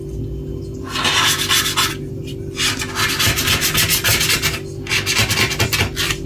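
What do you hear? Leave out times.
Repeated scraping and rubbing strokes of a hand tool working through the bonding adhesive at the edge of an iPad's broken digitizer glass.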